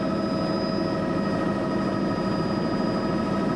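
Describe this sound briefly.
Steady engine drone that does not change, with several held tones over a constant rushing noise.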